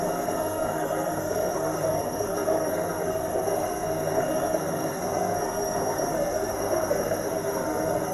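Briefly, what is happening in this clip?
Indesit front-loading washing machine on its spin cycle, the drum spinning at a steady speed. The motor and drum give an even whir with a thin high whine over it.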